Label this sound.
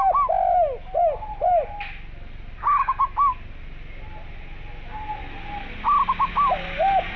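dove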